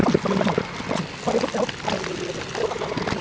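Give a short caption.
Sped-up riding noise of an electric bike on a dirt field track.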